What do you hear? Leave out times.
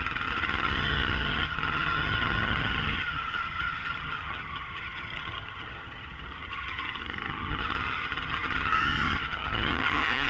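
A motor vehicle running steadily.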